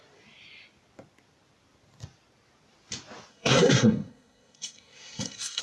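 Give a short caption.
Scattered light metal clicks and taps as a brass lock cylinder is handled and taken apart.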